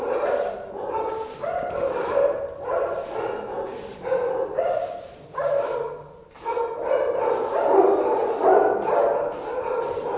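Dogs whining and yelping almost without pause, with the scrape of a broom being pushed across the floor.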